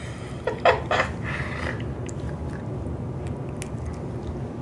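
A cat's mouth noises, smacking and chewing-like clicks, while its jaws are held open to be pilled. There are two short louder sounds about a second in, then faint scattered clicks.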